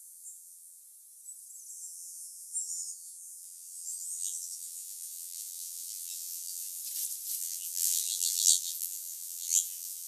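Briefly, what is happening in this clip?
Small songbirds calling: high-pitched chirps and short rapid trills.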